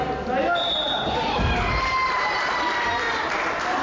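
A short, steady, high whistle blast about a second in, over voices echoing in a sports hall. It is followed by a long, slightly falling held call and a dull thud.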